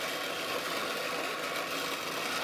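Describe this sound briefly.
Electric scroll saw running, its straight-up blade stroking up and down as it cuts wood: a loud, steady mechanical buzz whose pitch shifts a little as the cut loads the motor.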